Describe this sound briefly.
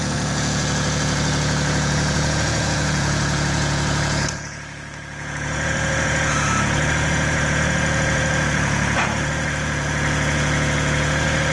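Case IH 275 tractor's three-cylinder diesel engine running steadily.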